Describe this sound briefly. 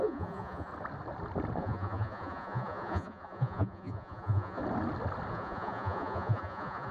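Water rushing and splashing along the hull of a Musto Skiff sailing dinghy under way, with wind buffeting the deck-mounted microphone.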